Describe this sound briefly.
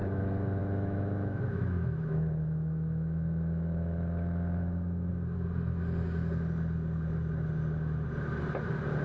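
Subaru Impreza STI's turbocharged flat-four through an A.R.T. titanium exhaust, a steady low drone while driving at a steady speed, slightly muffled by a waterproof camera housing.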